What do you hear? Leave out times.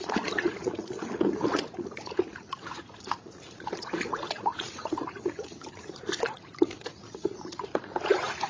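Soapy water splashing and sloshing in a tub as a plastic toy gun is scrubbed by hand, with small knocks and clicks of plastic.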